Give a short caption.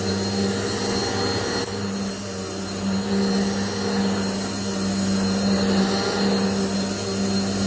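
Eureka PowerSpeed upright vacuum cleaner running on carpet with a steady motor hum.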